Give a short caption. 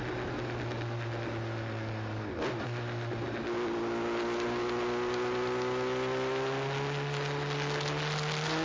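A vehicle's engine running under way, its pitch climbing as it pulls and sinking as it eases off.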